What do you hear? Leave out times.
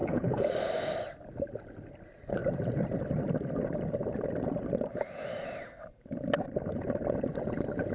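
Scuba diver breathing through a regulator underwater.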